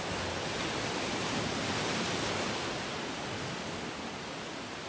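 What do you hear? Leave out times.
Ocean surf washing into a rocky cove.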